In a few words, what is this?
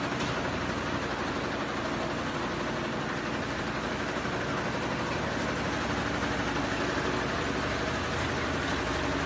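quilting machine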